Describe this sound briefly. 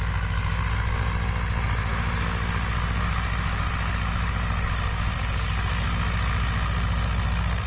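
Single-engine Cessna light aircraft's piston engine and propeller running at low taxi power, a steady drone.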